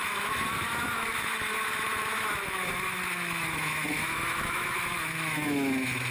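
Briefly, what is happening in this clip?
Small off-road motorbike engine ridden hard around a dirt track. It revs up and drops off over and over as the throttle opens and closes.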